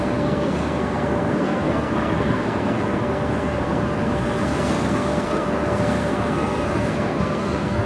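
Steady low rumble of a passing general cargo ship's engine, with a faint steady hum running through it.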